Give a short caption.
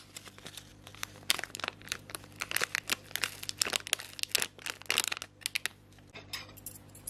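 Plastic seasoning sachets crinkling as they are squeezed and shaken out over cup noodles.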